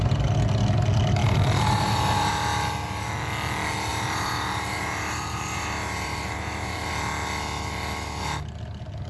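Rikon drill press motor running a 120-grit sanding mop, its abrasive flaps brushing against a laser-engraved plywood disc with a steady hiss over the motor hum. The sanding hiss sets in about one and a half seconds in and stops near the end, leaving the motor sound fading away.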